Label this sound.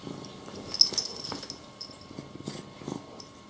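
cat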